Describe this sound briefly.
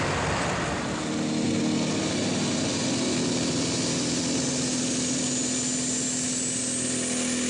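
Turbocharged diesel engine of a John Deere Pro Stock pulling tractor running hard under full load as it drags the weight sled.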